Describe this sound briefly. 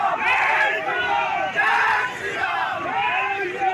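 A crowd of men shouting together.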